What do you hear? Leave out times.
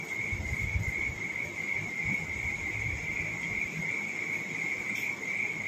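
A steady, high-pitched insect trill on one unbroken tone, over faint sounds of eating by hand: chewing, and rice being mixed on steel plates.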